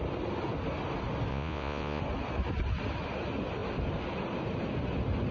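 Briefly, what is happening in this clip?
Tornado winds rushing at close range: a loud, steady roar of wind with a deep, unsteady rumble underneath.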